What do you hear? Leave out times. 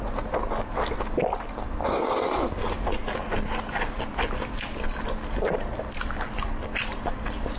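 Close-up eating sounds: wet slurping of pork slices from spicy broth.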